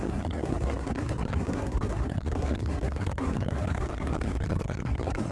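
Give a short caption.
2018 Suzuki 25 hp four-stroke outboard being opened up to full throttle.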